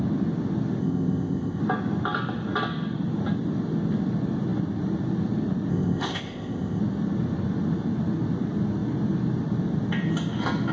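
Bare 7.3 Powerstroke V8 engine block being turned over on a steel engine stand: scattered metal clanks and knocks, a few early on, one alone midway and a quick cluster near the end. A steady low hum runs underneath and briefly drops away near the end.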